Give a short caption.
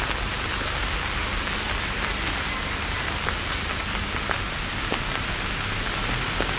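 Steady rain falling on surfaces.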